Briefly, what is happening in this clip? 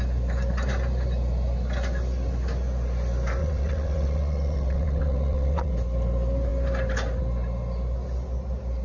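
Hitachi ZX110 excavator's diesel engine running steadily under load, heard from the operator's seat, with a steady high whine over the engine hum. Frequent short knocks and clunks from the boom and bucket as it digs and scrapes through the bank and grass.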